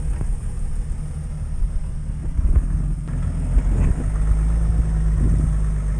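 Off-road 4x4's engine running at low revs as the truck crawls through a deep rut on mud-terrain tyres, with a few knocks from the chassis and tyres about halfway through.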